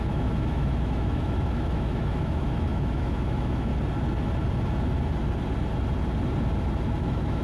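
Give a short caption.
Helicopter in flight, heard from inside the cabin: a loud, steady rotor and engine drone with a few steady high tones above it.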